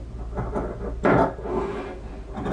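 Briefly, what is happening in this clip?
Fabric scissors cutting through heavy wool fabric.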